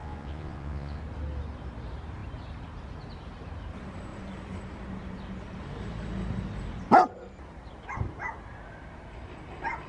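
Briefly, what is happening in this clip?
A dog barking.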